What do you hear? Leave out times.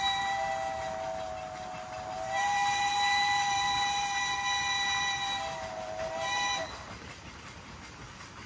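Steam locomotive's chime whistle blowing two long blasts of several notes together.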